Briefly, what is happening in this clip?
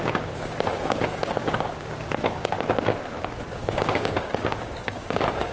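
A rapid-fire aerial fireworks display: many shells launching and bursting in quick succession, giving a dense, unbroken run of sharp bangs and crackles.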